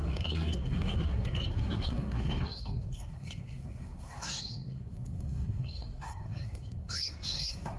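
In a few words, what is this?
canary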